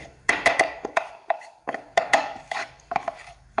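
Metal spoon clinking against a glass mixing bowl as flour is knocked out of a plastic bag: an irregular run of sharp clinks, a few each second.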